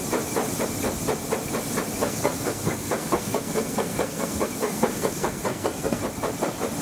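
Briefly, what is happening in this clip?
Two BR Standard Class 9F 2-10-0 steam locomotives double-heading a train, heard from an open carriage window: steady steam hiss and rushing air.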